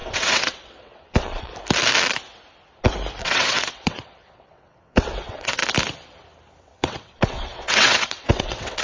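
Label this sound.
fireworks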